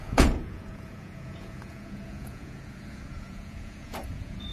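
Renault Mégane estate's rear door pushed shut with one solid thud. A much lighter click follows a little after four seconds in, over a steady low background rumble.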